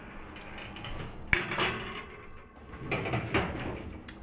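A metal dish clanking onto an electric oven's rack and the oven door being shut: a sharp knock about one and a half seconds in and a short clatter about three seconds in.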